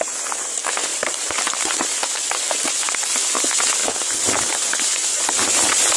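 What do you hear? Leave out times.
Rain pattering on leaves and the nest: dense, irregular drops over a steady high hiss, easing briefly a couple of times.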